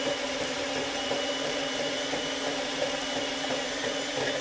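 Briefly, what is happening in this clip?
Ridgid R8604B 18-volt cordless compact band saw running at its top speed setting, its blade cutting through 3/8-inch-thick steel: a steady motor whine over the blade grinding through the metal.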